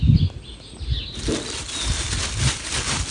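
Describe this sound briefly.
Thin plastic bag crinkling and rustling as hands handle and smooth it.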